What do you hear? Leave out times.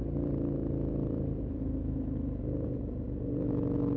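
KTM 1190 Adventure R's V-twin engine heard from on board while riding, pulling hard.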